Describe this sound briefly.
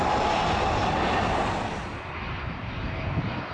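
Airliner engines running: a steady rushing noise with a thin high whine.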